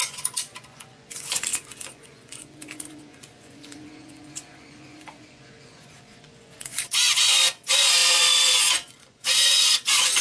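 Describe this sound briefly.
Cordless power tools starting and stopping on steel.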